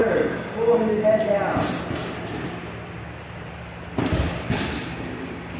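A person's voice in the first two seconds, then two heavy thuds about half a second apart a little past the middle: strikes landing on a hanging heavy punching bag.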